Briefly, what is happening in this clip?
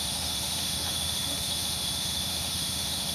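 Large sawmill band saw running between cuts, a steady rhythmic mechanical drone from the machine and its belt drive.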